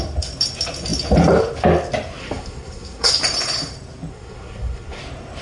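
Kittens giving short mews and cries, loudest about one and a half seconds in, with a brief rustle of fabric just before four seconds.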